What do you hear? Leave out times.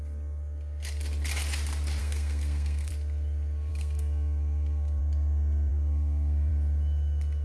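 Portable mini heat press humming steadily while held pressed onto an iron-on transfer.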